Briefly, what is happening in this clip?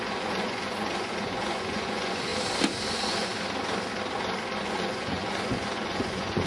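Vintage double-decker bus engine running as the bus pulls away and drives past close by.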